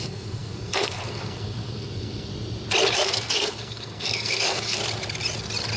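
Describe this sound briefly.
Thunder Tiger Jackal 1/10-scale electric 4WD RC buggy driving on loose dirt.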